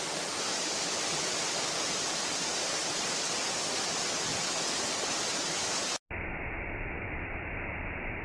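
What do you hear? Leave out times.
Waterfall water rushing in a steady hiss, in separate recordings joined by abrupt cuts.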